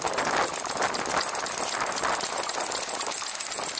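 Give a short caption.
Small vintage Ruston Hornsby stationary petrol engine running steadily, driving a water pump by a flat belt.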